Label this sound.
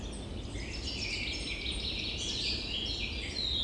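bird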